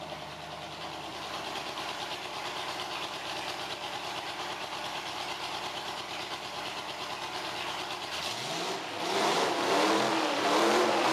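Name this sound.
car engine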